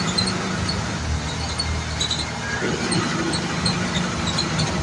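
Inside a moving bus: steady engine drone and road noise, with small scattered ticks and rattles.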